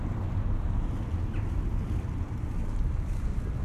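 Wind buffeting the camera microphone outdoors, a low, uneven rumble under faint open-air background.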